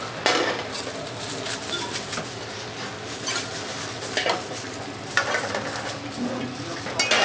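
Metal ladle and utensils clanking against stainless-steel pots and pans as dumpling soup is ladled out and steamed dumplings are lifted from a steamer, in irregular knocks and clinks.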